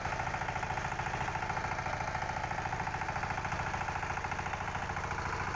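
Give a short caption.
Rhino tractor engine running steadily under working load with a rapid, even clatter, as the tractor puddles a wet paddy field for rice transplanting.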